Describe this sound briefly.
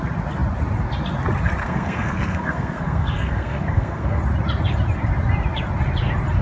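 Outdoor river ambience: a steady low rumble with scattered short bird chirps.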